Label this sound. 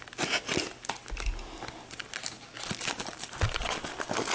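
plastic wrap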